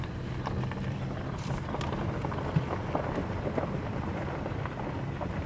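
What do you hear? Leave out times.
Car tyres rolling over a dirt road, heard from inside the cabin.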